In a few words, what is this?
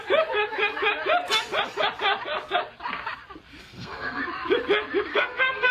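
laughter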